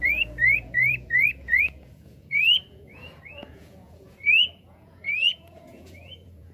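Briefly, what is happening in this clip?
A caged sirtu (green iora) calling in short rising chirps.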